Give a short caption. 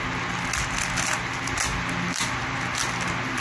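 Stickerless plastic 3x3 Rubik's cube being turned fast by hand: irregular clicks and clacks as the layers turn and snap into line.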